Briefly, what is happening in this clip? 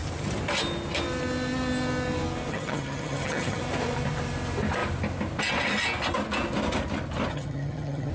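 Cat excavator's diesel engine running under load with hydraulic whine, heard from the cab, while its rock-breaking attachment strikes and crushes large stones in several bursts of hard knocks.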